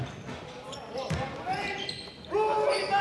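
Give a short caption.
A basketball game heard in an echoing sports hall: the ball dribbled on the wooden court, trainers squeaking, and players shouting to each other.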